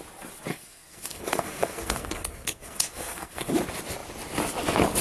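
Rustling of a 1000-denier Cordura nylon canoe pack as its straps and buckles are handled, with a few sharp clicks of plastic buckles or strap hardware.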